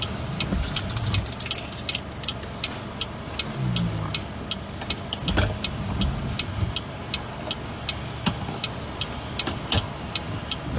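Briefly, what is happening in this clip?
Car cabin sound while driving in heavy rain.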